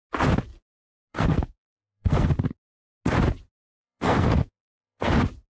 Footsteps Walk (x12)- Moutain Boots - Snow.
Gear : Tascam DR-05